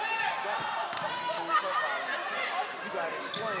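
Basketball dribbled on a hardwood gym floor, a few sharp bounces, among many short squeaks from players' shoes and voices echoing in the gym.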